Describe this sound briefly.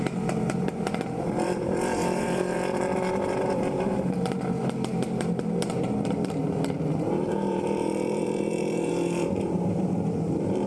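Yamaha XJ6's inline-four engine under way, revving up and dropping back again and again as it pulls through the gears, with wind rush on the microphone.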